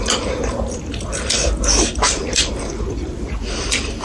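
Sounds of people eating: chewing, with small scattered clicks and taps of food and dishes, and one sharper click about two seconds in.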